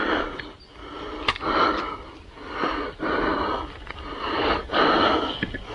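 A man breathing close to the microphone: about five breaths in and out, roughly one a second. A faint click comes about a second in.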